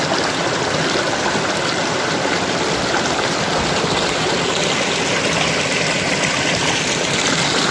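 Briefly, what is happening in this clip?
Shallow mountain stream running fast over rocks.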